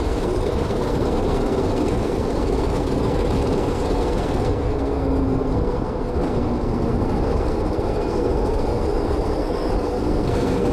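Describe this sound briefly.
Go-kart's small engine running steadily under load as it drives at speed, with rumbling wind noise on the microphone.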